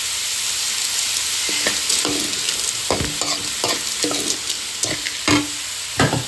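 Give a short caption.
Shrimp, carrot, sausage and peas stir-frying in a metal wok.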